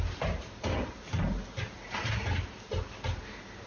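A dog's paws stepping and shifting on an inflatable K9FITbone balance board and spiky half-ball balance pods: a run of irregular dull thumps and knocks, about eight in four seconds.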